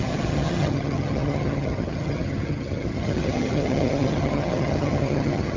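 Waves breaking and washing up a sandy beach, mixed with wind buffeting the microphone as an uneven low rumble.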